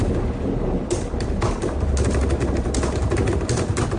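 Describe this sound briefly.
Computer keyboard typing: bursts of irregular clicking keystrokes over a low steady hum.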